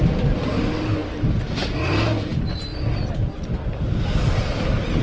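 Off-road truck engine running loudly.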